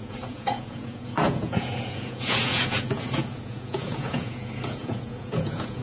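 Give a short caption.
Wire hand whisk stirring batter in a glass bowl, its wires clicking and tapping irregularly against the glass.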